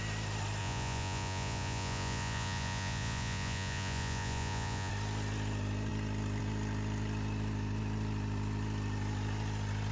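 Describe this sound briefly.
Honda CB400SF VTEC Revo's 399 cc inline-four idling steadily through its stock exhaust.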